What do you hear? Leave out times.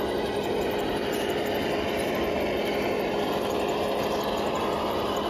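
Traxxas TRX6 RC crawler's electric motor and drivetrain whining steadily at crawling speed, the pitch creeping up slowly as the throttle changes, with a few low knocks as it bumps over the ground.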